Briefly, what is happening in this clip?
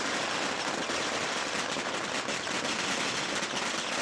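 Many firecrackers and fireworks going off at once, blending into a dense, unbroken crackle of countless small bangs that holds steady throughout.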